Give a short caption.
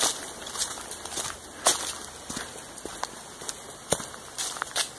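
Footsteps of a hiker walking along a dirt hiking trail.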